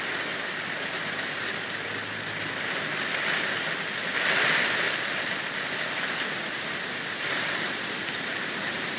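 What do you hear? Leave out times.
Heavy rain pouring onto a street, pavement and nearby surfaces.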